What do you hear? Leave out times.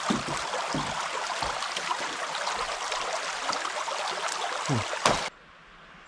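Shallow mountain stream running over stones.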